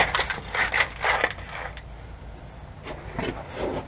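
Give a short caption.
Handling noise from working under a truck: a sharp knock.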